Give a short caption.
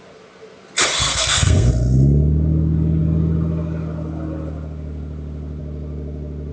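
Nissan Skyline R34 GT-R's 2.6-litre twin-turbo inline-six starting through a Blitz Nur Spec R aftermarket exhaust.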